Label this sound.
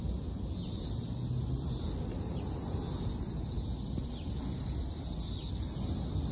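insects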